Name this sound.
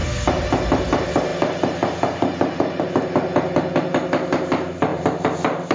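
hand tool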